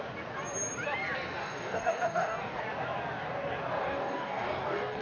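Old farm tractors running as they drive slowly past, with people chatting close by.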